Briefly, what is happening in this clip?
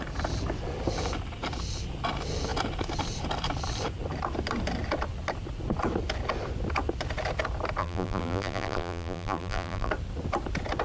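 A small metal wrench clicks and clinks against a bolt and wire ring terminals as grounding wires are bolted to an engine block: a run of quick, irregular light clicks and taps.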